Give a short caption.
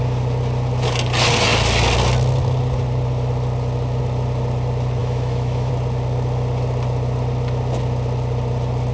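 Wisconsin VG4D air-cooled V4 engine running steadily, driving a Fitchburg wood chipper.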